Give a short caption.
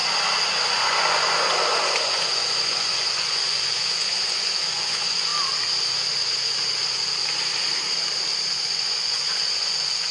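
Steady, high-pitched insect chorus droning without a break in forest trees.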